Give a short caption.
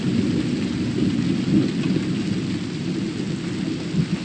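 Thunderstorm.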